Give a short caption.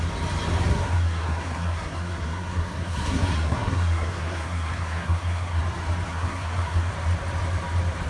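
Ford F-250 truck's engine running with a steady low hum, heard from underneath while the driveshaft turns. The driveshaft has been shaking badly since its three U-joints were replaced, which the owners suspect were installed the wrong way.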